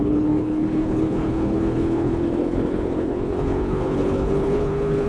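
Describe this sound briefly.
Ford Mustang race car's V8 engine heard from inside the cockpit at racing speed.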